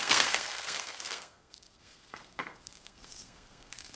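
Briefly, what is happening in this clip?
Baking parchment paper crinkling and rustling as it is handled and peeled off a baked sheet of sponge biscuit, in three long spells with smaller rustles between them; the last spell is a quick run of strokes.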